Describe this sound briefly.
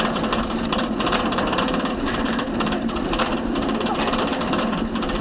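Roller coaster chain lift hauling the train up the lift hill: a dense, rapid, steady clatter with a low steady hum underneath.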